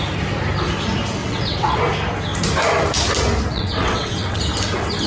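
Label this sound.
chick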